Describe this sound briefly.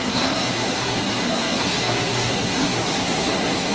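JR West 700 Series Rail Star Shinkansen pulling out of the station and accelerating past at close range. Its running noise is loud and steady, with a whine that rises slowly in pitch as it gathers speed.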